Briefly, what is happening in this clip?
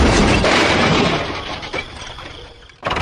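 Toy train derailing and crashing.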